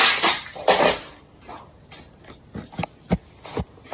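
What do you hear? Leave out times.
Clear packing tape pulled off a handheld tape dispenser in one loud ripping pull.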